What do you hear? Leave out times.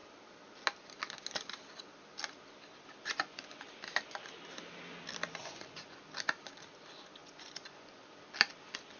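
Small scissors snipping cardstock: many faint, short, irregular snips as the blades close through the card.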